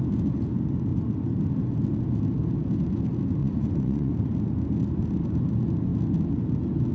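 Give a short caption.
Steady roar of a Ryanair Boeing 737-800's jet engines and rushing air, heard inside the passenger cabin during the climb after takeoff.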